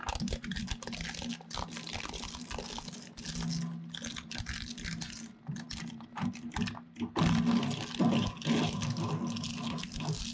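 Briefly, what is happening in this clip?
Twin-shaft shredder's steel cutter discs crunching and cracking a pair of large rubber-armoured SkyMaster binoculars, over the steady hum of the shredder's motor.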